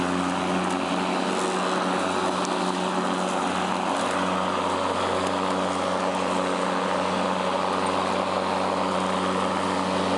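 Earthwise 60120 24-volt cordless electric lawn mower running steadily, its motor and blade giving a loud, even hum. It cuts off suddenly near the end as the mower is switched off.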